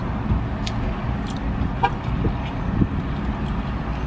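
Steady low rumble of a car idling, heard from inside the cabin, with a few faint clicks and taps over it.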